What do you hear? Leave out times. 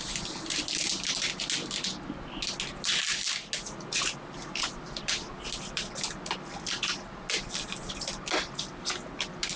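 Trading cards being handled, sorted and slid into clear plastic sleeves.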